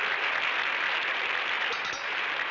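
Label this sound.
applause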